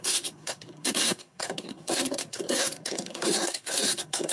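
Loosened bolts being backed out of a Briggs & Stratton engine's aluminium crankcase cover with a cordless drill: a string of short, irregular metallic scraping and rattling noises, with bolts set down on a metal tray.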